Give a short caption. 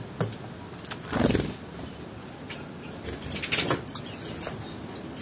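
Small birds, a tit and a Eurasian nuthatch, pecking and scratching at seeds on a cloth-covered board: a string of light, irregular taps and scrapes from beaks and feet.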